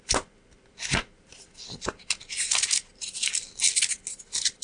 small paper notes
me tossing around and running my fingers through a stack of sticky notes. recorded at my desk.